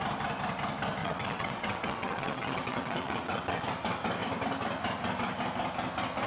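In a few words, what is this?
motorcycle engine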